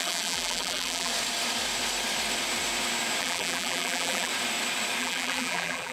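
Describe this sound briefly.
Food processor running, grinding pine nuts into a flour.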